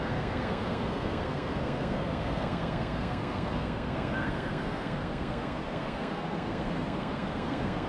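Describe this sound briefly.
Steady wash of ocean surf breaking on a sandy beach, with no single wave standing out.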